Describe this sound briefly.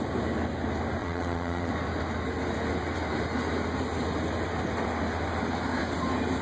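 Amtrak passenger train pulling out past the platform.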